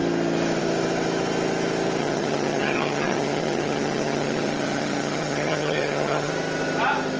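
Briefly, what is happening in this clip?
Mitsubishi Lancer Evolution 9's 4G63 turbocharged four-cylinder engine idling steadily through a freshly fitted test pipe in place of the catalytic converter, so the exhaust runs catless.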